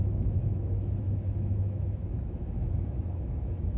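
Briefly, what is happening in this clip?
Steady low rumble of a car driving along a sealed road, heard from inside the cabin.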